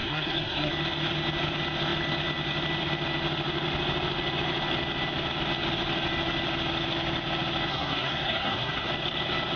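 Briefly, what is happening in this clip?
A tractor-drawn Yield Max sweet potato harvester digging rows: a steady drone of the engine and the running digger chains, unchanging in pace.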